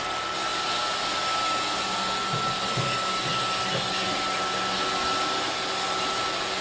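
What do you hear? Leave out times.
iRobot Roomba 532 robot vacuum running on a wooden floor: a steady whir of its vacuum and brush motors with a thin, steady high whine. A few light knocks come through.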